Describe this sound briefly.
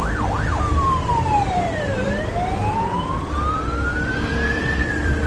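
Siren of a Hong Kong Fire Services Department Mercedes-Benz ambulance on an emergency response.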